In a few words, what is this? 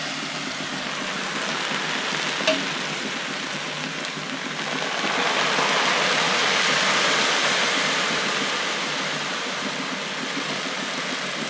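baklava sizzling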